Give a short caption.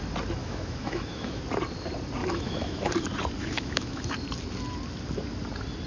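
Pony biting and chewing a corn cob: faint, scattered crunches and clicks.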